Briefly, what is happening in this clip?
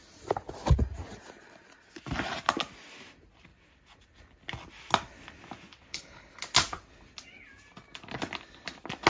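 A cat meowing several short times, amid sharp clicks and rustles of handling that are louder than the meows.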